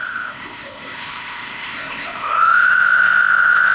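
A steady high tone cuts off about half a second in, leaving quieter background voices. About two and a half seconds in, a loud, sustained horn-like tone glides up and then holds steady.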